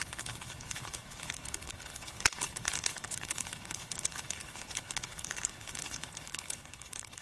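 Wood campfire crackling, with a dense run of small pops and one louder snap a little under two and a half seconds in, fading out near the end.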